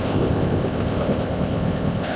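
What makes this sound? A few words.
stream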